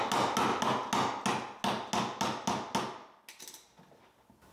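A hammer taps a bolt through the holes in a metal support bar and a plastic base: about a dozen quick, sharp strikes at roughly four a second. They stop about three seconds in, and a few faint ticks follow.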